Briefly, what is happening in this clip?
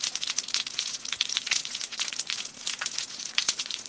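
Rain falling and dripping off a roof edge: a dense, steady crackle of countless drop impacts, with a faint steady low hum underneath.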